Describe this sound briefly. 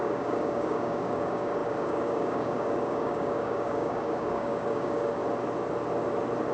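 Air conditioner and fan running together: a steady hum with a constant mid-pitched tone.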